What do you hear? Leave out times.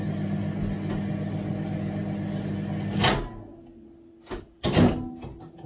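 Microwave oven: a couple of knocks, a quick run of keypad beeps.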